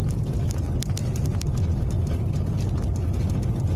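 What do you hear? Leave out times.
Steady low rumble of a car driving along a city street, heard from inside the cabin: engine and tyre noise with no gear changes or sudden events.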